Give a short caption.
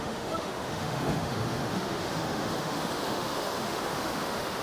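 Ocean surf.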